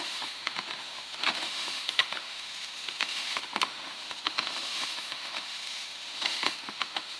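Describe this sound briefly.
DIY maggot sifter prop in action: a mass of small dry pieces rattling and skittering against each other and the sifter, making a steady dense crackle with louder clicks scattered irregularly throughout.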